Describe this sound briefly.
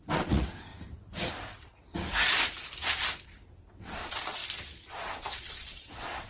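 Short straw hand broom sweeping a carpet.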